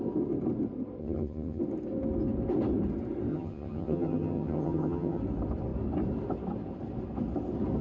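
Keisei Evening Liner train running along the track, heard from inside the car: a steady rumble of wheels and running gear, with a click about two and a half seconds in.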